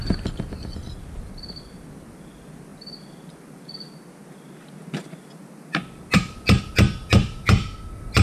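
Small hammer tapping a chain brake handle onto a chainsaw case to drive it onto its pin: two quick taps near the start, a single tap around five seconds in, then a run of about six sharp taps in the last three seconds.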